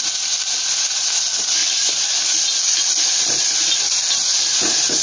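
Onions, green chillies and freshly added tomato pieces frying in an aluminium pot: a steady sizzling hiss.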